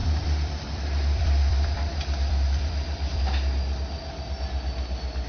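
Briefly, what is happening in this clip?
Freight train's tank cars and covered hoppers rolling past over a steady low rumble, with thin, high wheel-flange squeal that slowly falls in pitch.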